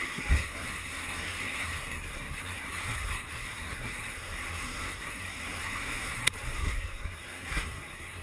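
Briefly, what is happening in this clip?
Wind buffeting a helmet-mounted action camera and the tyre and frame noise of a downhill mountain bike running fast down a dirt trail.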